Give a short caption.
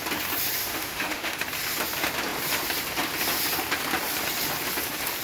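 Light rain falling on the sea and small waves lapping at the shore: a steady hiss of water with a fine, dense patter.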